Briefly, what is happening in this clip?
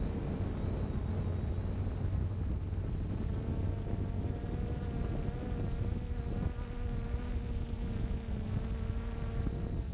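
3DR Solo quadcopter's motors and propellers buzzing steadily under a rushing noise.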